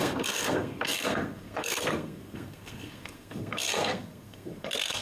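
Hand ratchet wrench clicking in about six short spells as the wheel nuts are run on and tightened on a car wheel.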